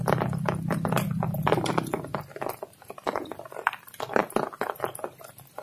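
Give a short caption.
Drizzle: scattered raindrops ticking and crackling irregularly close to the microphone.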